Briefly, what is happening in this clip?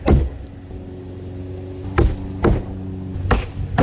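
A hammer driving roofing nails through rolled asphalt roofing into the roof deck.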